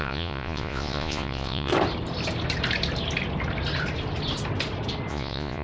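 Engine coolant dripping and trickling out of the open coolant temperature sensor port on a Chevy Impala's 2.4-litre engine, with the sensor out. The drips come irregularly, with one louder click about one and a half seconds in.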